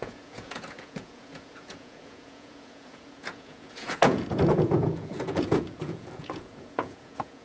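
Skateboard ollie off a plastic deck box: a loud clack about four seconds in as the board hits the wooden deck, followed by about a second and a half of board and wheels clattering over the boards. Scattered light knocks and footsteps on the wooden deck before and after; the sound cuts off suddenly near the end.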